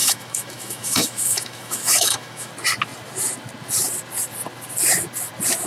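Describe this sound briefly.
Cardboard jersey box being handled and its lid lifted open: scattered taps, scrapes and crinkles.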